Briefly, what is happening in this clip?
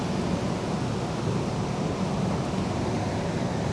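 Steady rushing hum of an underground metro station platform.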